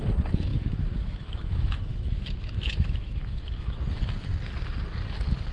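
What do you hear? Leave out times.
Wind buffeting a chest-mounted GoPro HERO7 microphone while riding a bicycle, a steady low rumble. Scattered light clicks and rattles sound throughout.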